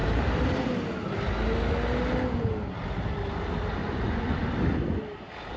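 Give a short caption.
Semi trucks' diesel engines running as they pull out onto the road, with a steady low rumble.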